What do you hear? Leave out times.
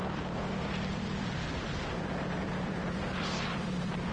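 Motorcycle engine running at a steady cruise, heard from the rider's seat, with wind noise rushing over the microphone.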